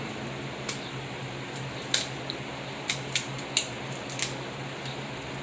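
Kitchen scissors snipping through snow crab leg shells: a series of short, sharp snips and cracks, about nine in all, several in quick succession around the middle, over a steady low hum.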